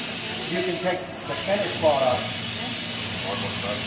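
Lampworking bench torch burning with a steady hiss while a glass rod is held in its flame, with faint voices underneath.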